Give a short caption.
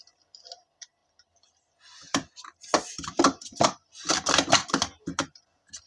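Plastic sport-stacking cups clattering as three stacks of three are rapidly upstacked and downstacked.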